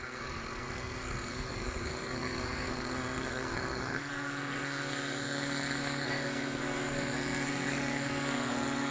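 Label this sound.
model airplane engine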